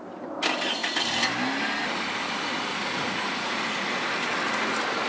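Car engine cranked by its starter for under a second, catching about a second in with a brief rise in revs, then running steadily.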